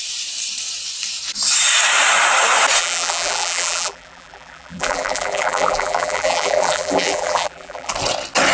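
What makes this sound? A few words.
frying pan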